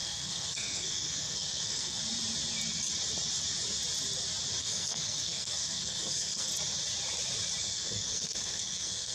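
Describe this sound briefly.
Steady high-pitched drone of an outdoor insect chorus.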